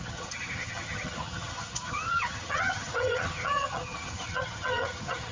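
Newborn puppies squeaking and whining: a run of short, high cries, some rising and falling in pitch, starting about one and a half seconds in and stopping just before the end.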